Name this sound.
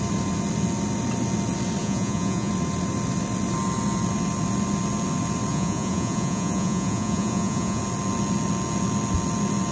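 machinery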